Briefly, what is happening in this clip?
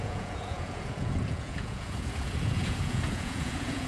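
Off-road 4x4 engines running in a mud hole, their revs rising and falling continually as the vehicles work through deep muddy water.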